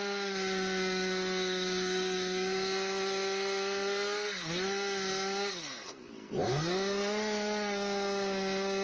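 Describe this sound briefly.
Stihl two-stroke chainsaw running at high revs, cutting into the base of a teak trunk. The engine note holds steady with a few brief drops in pitch that climb straight back.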